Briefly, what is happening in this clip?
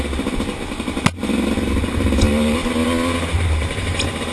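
Dirt bike engine revving up and down as the throttle opens and closes on a rough trail.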